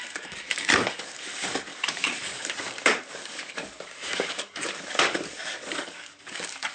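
Cardboard shipping box and its packing being handled: flaps and inner boxes rustling and scraping as hands rummage inside, with several sharper cardboard scrapes and knocks.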